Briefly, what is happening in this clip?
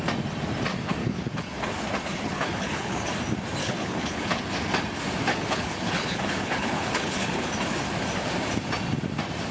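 Freight train cars (covered hoppers, tank cars, boxcars) rolling past at low speed, their steel wheels on the rails making a steady rumble and clatter.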